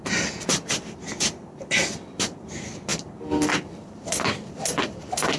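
Jump rope slapping the porch deck on each turn as the jumper's feet land, a steady rhythm of about two sharp strikes a second that grows louder in the second half.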